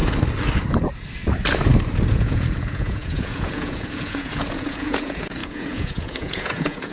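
2017 Ragley Blue Pig hardtail mountain bike ridden on a dirt trail: wind rushing over the microphone and a low rumble of tyres, with scattered knocks and rattles from the bike over the bumps.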